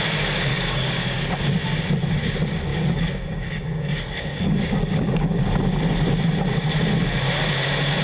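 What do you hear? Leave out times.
2011 Subaru WRX's turbocharged flat-four engine pulling hard on a gravel rally course, its pitch rising and falling as the driver works the revs through the corners, over a steady rush of gravel and road noise.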